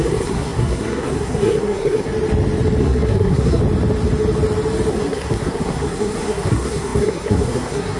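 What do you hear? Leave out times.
Train running steadily, heard from inside the carriage.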